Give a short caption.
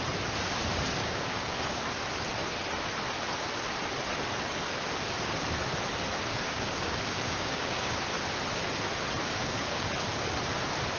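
Heavy rain falling steadily on a river's surface, an even, dense hiss.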